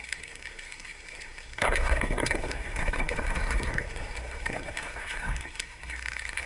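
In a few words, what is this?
water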